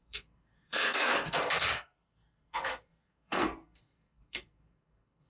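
Ratcheting torque wrench with a hex socket working a bicycle pedal into the crank arm: a run of rapid ratchet clicks, the loudest part, then several single metal clicks and knocks as the wrench is moved and set on the pedal.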